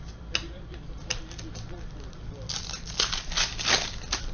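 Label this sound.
foil wrapper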